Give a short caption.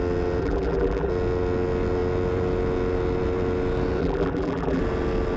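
Yamaha Sniper 135's single-cylinder four-stroke engine accelerating hard through the gears.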